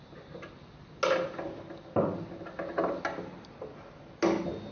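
A handful of sharp metallic knocks and clinks, roughly one a second, each ringing briefly. They come from an Allen key and the sheet-metal housing of a Lombarte BDX 48 belt-and-disc sander being worked while the motor's drive-belt tension is set.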